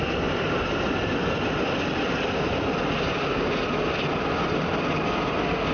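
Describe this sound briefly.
Several Aérospatiale Gazelle military helicopters flying overhead: a steady rotor and engine noise with a faint, steady high whine.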